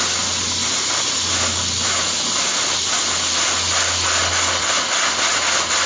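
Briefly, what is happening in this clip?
Southworth horizontal duplex steam pump model running, its exhaust giving rapid, even chuffs over a steady hiss; it sounds like a locomotive.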